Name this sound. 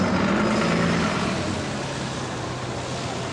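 traffic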